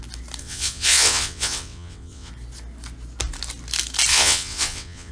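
Foil trading-card pack wrapper being torn open and crinkled by hand, in two loud bursts about three seconds apart, with small clicks of card handling between them.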